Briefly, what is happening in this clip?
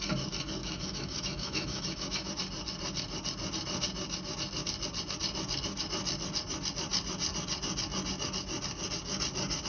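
A CTS-204P steel knife blade scrubbed back and forth on a wet Shapton Pro 120-grit sharpening stone: a steady rasping, stroke after stroke.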